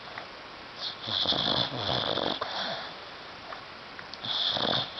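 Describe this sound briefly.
Sleeping dog snoring.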